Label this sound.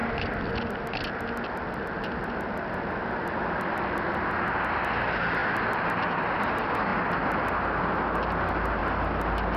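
road traffic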